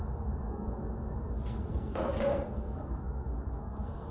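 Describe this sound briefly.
A steady, low rumbling drone.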